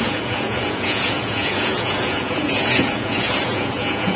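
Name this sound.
flour mixing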